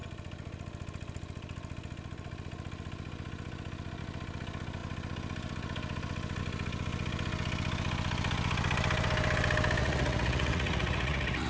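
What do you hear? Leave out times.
Single-cylinder diesel engine of a two-wheel walking tractor running under load as it hauls a trailer through mud.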